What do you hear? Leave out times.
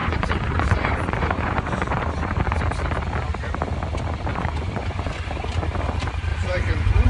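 Yamaha Super Ténéré parallel-twin motorcycle engine running as the bike is ridden.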